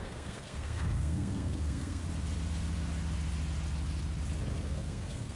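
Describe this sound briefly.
Rain and a thunder-like rumble.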